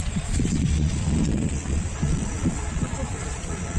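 Irregular low puffs of breath and rubbery rustling as long rocket balloons are blown up by mouth, dying away about two and a half seconds in.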